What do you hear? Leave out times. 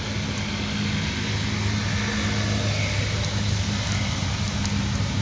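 Steady low hum of an engine running, over even background noise.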